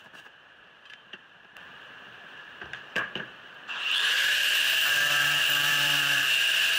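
Stick arc welding on a steel square-tube corner: a steady crackling hiss with scattered pops. About three and a half seconds in, an angle grinder spins up with a rising whine and grinds the weld, much louder than the welding.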